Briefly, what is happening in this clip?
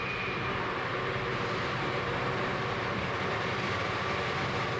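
Long intermodal container freight train rolling past on flat wagons: a steady rumble and rattle of wheels on rail.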